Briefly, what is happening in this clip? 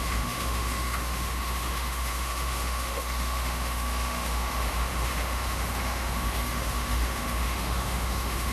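Steady low machine hum with a hiss of moving water, typical of pumps running, and a constant high whine on top.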